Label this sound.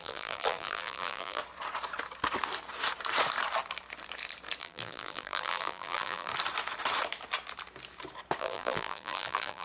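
snack wrapper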